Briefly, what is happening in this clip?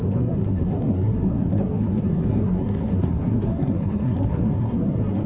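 Jet airliner engines heard inside the passenger cabin.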